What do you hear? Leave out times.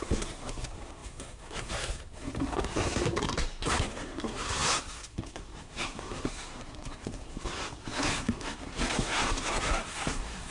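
Unboxing a cardboard shipping box: packing tape slit with a box cutter, cardboard flaps folded open and the boxed product slid out, heard as irregular scraping, rustling and knocks of cardboard.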